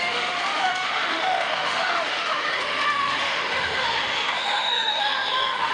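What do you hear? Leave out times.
Gymnasium volleyball game: many spectators talking and calling out at once, in a hall with echo, with the ball being hit and a few brief high squeaks, typical of shoes on the hardwood court.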